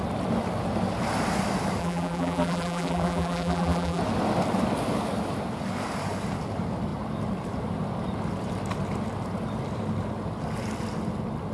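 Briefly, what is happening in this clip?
A small coastal general cargo ship passing close, its diesel engine giving a steady low drone over the rush of water along the hull, with wind on the microphone.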